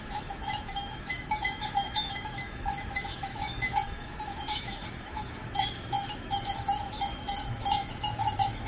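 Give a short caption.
Cowbells on grazing cows clanking irregularly, many overlapping clinks over a steady ringing tone.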